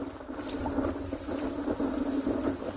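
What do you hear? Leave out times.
Water rushing and slapping against the nose of a stand-up paddleboard running through choppy sea, with splashes from paddle strokes and wind buffeting the microphone.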